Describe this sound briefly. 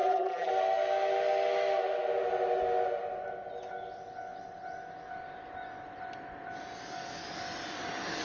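Steam locomotives of a double-headed C11 325 and C12 66 train starting away.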